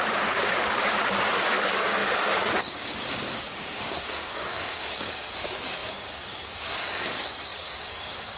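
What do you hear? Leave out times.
Steady rushing of a stream over stones.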